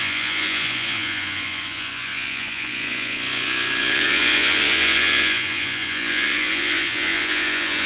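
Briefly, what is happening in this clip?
Yamaha TTR125's single-cylinder four-stroke engine revving up and falling back as the dirt bike rides a trail.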